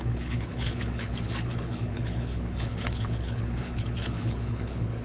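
Paper being handled by hand on a work surface: scattered light rustles and scratchy clicks over a steady low hum.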